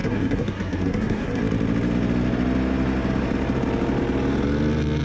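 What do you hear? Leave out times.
A 300 cc two-stroke enduro motorcycle being ridden. The engine note climbs and falls again and again as the bike accelerates and shifts through the gears.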